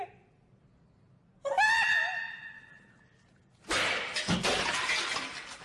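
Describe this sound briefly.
Loud shrill cries.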